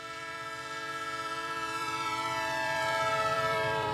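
Train horn sounding one long chord of several tones, growing steadily louder.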